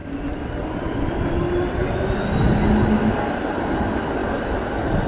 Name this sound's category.
Sound effects > Vehicles